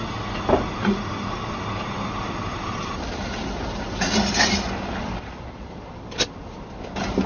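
Water heating in a stainless steel pot on a gas burner, a steady low rush, with a few light metallic clinks of the pot. About four seconds in comes a brief rattling clatter as a bundle of dry spaghetti is dropped into the pot.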